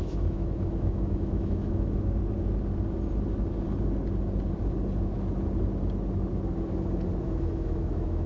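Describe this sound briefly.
Fiat Punto running on methane, heard from inside the cabin while driving on a snowy road: the engine runs steadily under a low road and tyre rumble.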